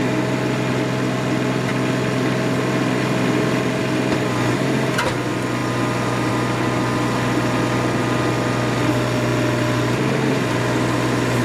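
Small engine of the hydraulic power pack driving a hydraulic cable puller, running at a steady speed as the puller starts drawing a new sewer pipe through the old line. A single sharp click about five seconds in.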